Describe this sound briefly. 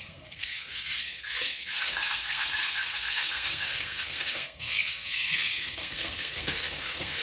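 Wire balloon whisk stirring flour into chiffon cake batter in a bowl: a steady soft scraping and swishing, broken by three brief pauses.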